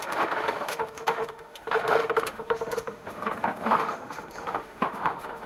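Walk-behind petrol lawnmower rolled over a tiled pavement, its wheels and frame rattling and clattering in uneven bursts with a squeak.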